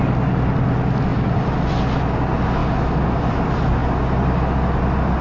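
Isuzu Erga Mio (PKG-LR234N2) city bus heard from inside the passenger cabin: its diesel engine runs with a steady low hum and an even rumble, holding the same pitch throughout.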